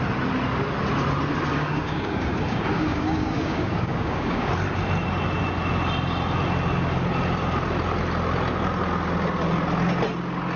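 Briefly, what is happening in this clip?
Busy city road traffic, with the low, steady hum of a heavy vehicle's engine running close by.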